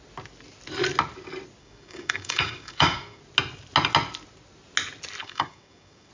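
Metal knife cutting and scooping ugali in a ceramic bowl, the blade clicking and scraping against the bowl in irregular strokes, the sharpest about two and a half seconds in.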